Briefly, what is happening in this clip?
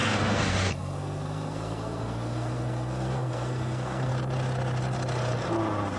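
Small four-cylinder car engine running hard on a dirt track.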